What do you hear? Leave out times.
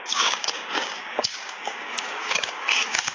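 Hard frozen cola ice bar thickly coated in matcha powder being bitten and crunched between the teeth in big bites: a dense, rapid run of sharp cracks and crackles without a break.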